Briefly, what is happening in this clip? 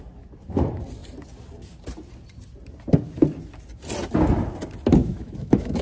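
Cardboard boxes being handled, slid and scraped, in irregular bursts of rubbing and rustling, with packing tape run off a hand-held tape gun to seal a box.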